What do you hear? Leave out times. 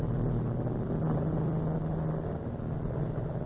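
Steady drone of a Douglas Dakota's twin radial engines, heard inside the cabin in flight.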